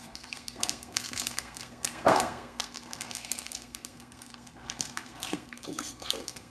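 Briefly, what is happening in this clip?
Crinkling and crackling of plastic and foil packaging being handled, in irregular bursts.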